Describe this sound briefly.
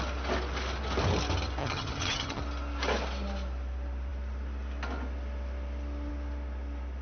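Heavy machinery at a demolition site: a diesel truck and excavator running with a steady low rumble, scattered knocks and clatter of rubble, and short high hissing squeals a few times.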